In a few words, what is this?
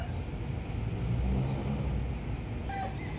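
rooster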